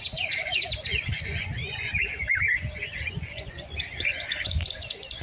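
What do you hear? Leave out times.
Many small birds chirping and calling together, with a low irregular rumble underneath.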